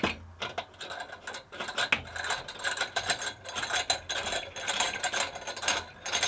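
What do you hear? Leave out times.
Clinks, knocks and scrapes of steel camp-stove parts (poker, stainless stove-pipe sections and stove body) being picked up, set down and fitted on a glass tabletop, in irregular bursts.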